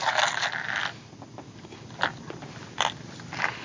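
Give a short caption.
Close handling noises: two short scraping rustles.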